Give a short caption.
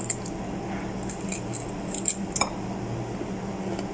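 Pomegranate being pulled apart by hand over a ceramic bowl: scattered sharp clicks and taps as peel and seeds come loose and knock against the bowl, with a steady low hum underneath.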